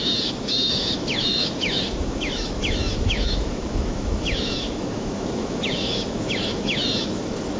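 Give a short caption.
Small birds chirping in quick runs of high, sharp notes, coming in several groups with pauses between, over a steady low rushing background noise.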